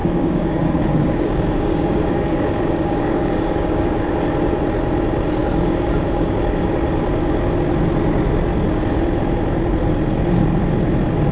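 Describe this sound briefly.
Freightliner Classic XL's diesel engine running steadily at low revs as the bobtail tractor creeps forward, heard from inside the cab.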